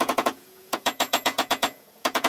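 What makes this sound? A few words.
hammer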